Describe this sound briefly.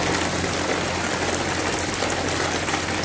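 Steady rain falling, a dense even hiss speckled with many small drop ticks.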